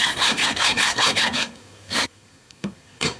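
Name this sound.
hacksaw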